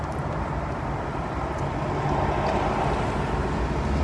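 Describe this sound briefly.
Low, steady vehicle rumble heard from inside a parked car's cabin.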